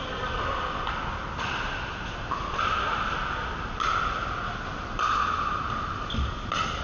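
Sharp pops of pickleball paddles striking the hollow plastic ball during a rally: three clear hits roughly a second apart in the second half, the last the loudest. Fainter pops from play on neighbouring courts and the hall's steady reverberant hum sit behind them.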